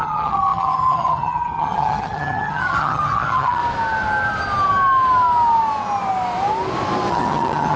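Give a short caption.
Several police car sirens wailing at once, their slow rising and falling tones overlapping, over the rumble of vehicles on the freeway.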